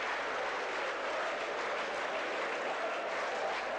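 Theatre audience applauding steadily.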